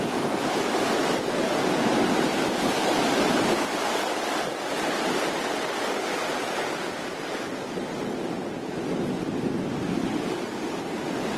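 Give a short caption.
Ocean surf washing onto the shore in swells that rise and fall, with wind buffeting the microphone.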